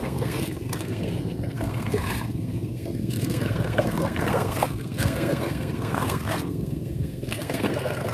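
Water trickling and sloshing around a small boat moving on a pond, with scattered light knocks.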